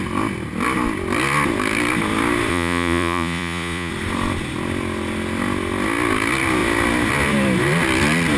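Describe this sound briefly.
Motocross dirt bike engine revving up and down over and over as the rider accelerates and backs off around the track, heard from the rider's helmet camera over wind noise.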